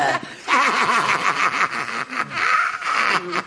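A woman's loud, high shout falls in pitch and tails off. About half a second in, loud laughter starts, a quick run of pulsed "ha-ha" bursts.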